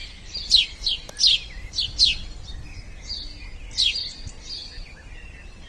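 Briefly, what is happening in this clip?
Woodland birdsong.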